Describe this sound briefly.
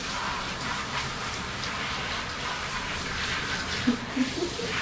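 Handheld shower sprayer running steadily, water spraying onto a long-haired dog's wet coat and splashing into a bathtub.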